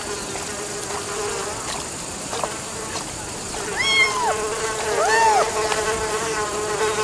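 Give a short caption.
A flying insect buzzing in a steady hum that swoops up and down in pitch a couple of times.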